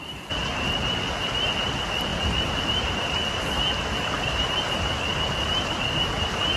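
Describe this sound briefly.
Steady outdoor ambience.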